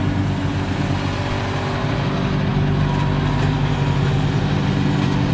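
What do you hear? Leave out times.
John Deere 4052R compact tractor's diesel engine running steadily under load, driving a front-mounted Pronovost PXPL-80 snowblower, with the blower's broad whir over the engine hum.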